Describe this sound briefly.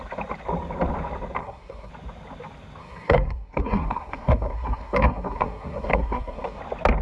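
Log flume boat riding through its water trough.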